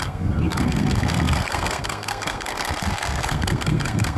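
Snowplow locomotive pushing through deep snow: a steady low engine rumble mixed with the noise of snow being thrown aside by the plough.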